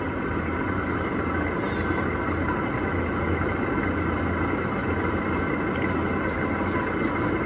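A 2002 Emerson Zurich 52-inch ceiling fan running at speed: a steady low motor hum with a few steady higher whining tones over the whir of the blades. On the higher speeds its bearings are noisy, which the owner calls horrible.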